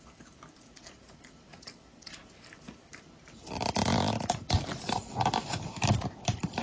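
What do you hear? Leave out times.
A domestic cat eating a treat from a person's fingers.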